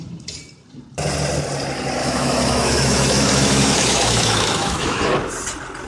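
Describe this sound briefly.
100-horsepower Fiat tractor engine running while a Czarna Białostocka manure spreader's chain-driven beaters fling manure out the back, giving a steady rushing noise over the engine hum.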